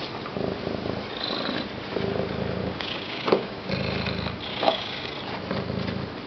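Domestic tabby cat purring, the low rumble coming in stretches of about a second with short breaks between breaths. Two short sharp clicks stand out, about three and a half and five seconds in.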